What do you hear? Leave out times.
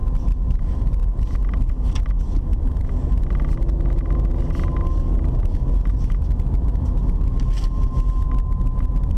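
Car driving on a paved road, heard from inside the cabin: a steady low rumble of engine and tyres, with a thin steady whine above it.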